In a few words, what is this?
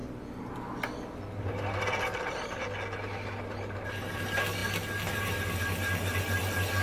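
lathe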